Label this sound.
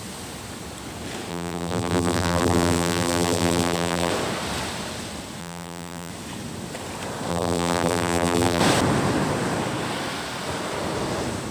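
ocean waves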